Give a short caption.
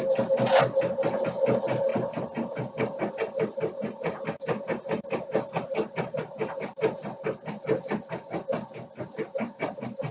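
Husqvarna Viking Designer Topaz 50 embroidery machine stitching lettering onto nylon webbing: a rapid, even run of needle strokes over a steady motor hum.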